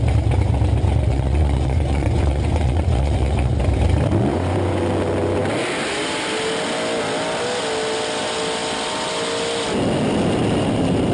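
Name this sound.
drag car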